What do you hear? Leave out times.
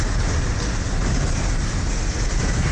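Freight train cars, tank and covered hopper cars, rolling past with a steady, loud rumble of steel wheels on the rails as the train slows to a stop.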